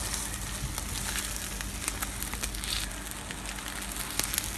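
Folded egg omelette frying in a nonstick pan, sizzling steadily with scattered small crackles.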